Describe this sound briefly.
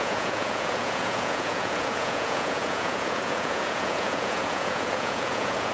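Torrential thunderstorm rain pouring down on a plastic tarp and waterlogged ground: a loud, steady hiss that never lets up.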